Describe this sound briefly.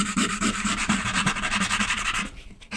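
Hand sanding of a small steel pocket-knife part with a hand-held abrasive: fast back-and-forth scrubbing of grit on metal. It starts as a few separate short strokes.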